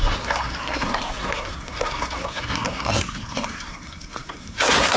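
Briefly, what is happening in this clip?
Small waves lapping and trickling against the hull of an aluminum bass boat, with faint ticks.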